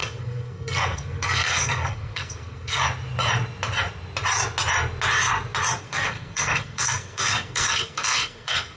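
Steel spoon scraping the inside of a steel tempering ladle, a quick run of short metal-on-metal scrapes and clinks, about one or two a second, over a steady low hum.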